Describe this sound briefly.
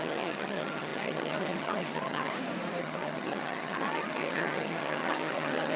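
Trevi Fountain's cascades pouring into the basin with a constant rush of falling water, mixed with the chatter of a crowd of many voices.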